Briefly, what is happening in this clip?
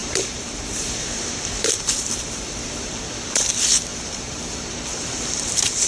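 A machete chopping into a pumpkin.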